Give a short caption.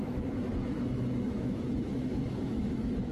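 Hitachi-built SRT Red Line electric commuter train running empty through a station without stopping.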